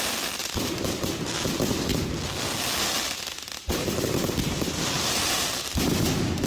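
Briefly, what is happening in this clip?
100-shot firework cake firing.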